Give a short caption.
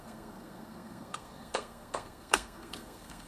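Scattered light clicks and taps, about eight of them at irregular spacing, as fingers handle the laptop's thin wireless antenna cables and press them into the plastic case around the hinge.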